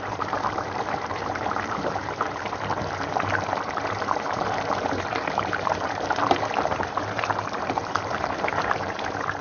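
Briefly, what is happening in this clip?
Pot of tofu in a spiced broth at a steady rolling boil: a continuous dense crackle of small bubbles popping.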